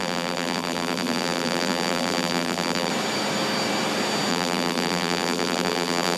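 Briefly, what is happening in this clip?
Machinery running with a steady noise and a faint high whine. It builds gradually and is loudest in the last part.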